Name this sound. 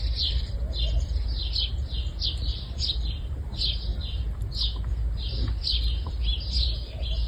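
bird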